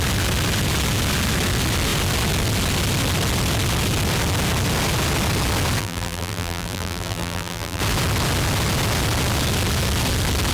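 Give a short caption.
Harsh noise recording: a dense, unbroken wall of distorted static at a constant loud level, a low rumble under a bright hiss, with no pauses or changes.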